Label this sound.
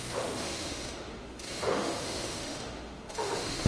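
rivet gun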